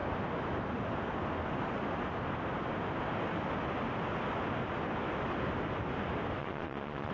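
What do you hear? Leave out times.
Steady coastal ambience of surf and wind: an even, unbroken rushing noise that holds the same level throughout.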